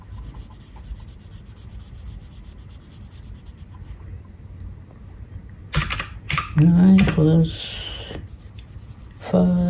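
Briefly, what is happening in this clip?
Felt-tip marker colouring in squares on a savings tracker: faint scratching of the tip.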